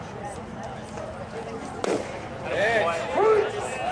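A baseball pitch popping into the catcher's leather mitt with one sharp crack about two seconds in. Players' voices then call out loudly.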